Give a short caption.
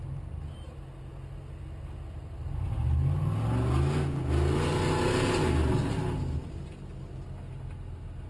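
Off-road vehicle engines revving hard in two long spells, the pitch climbing and falling as they work up a rocky slope, with an engine idling steadily in between.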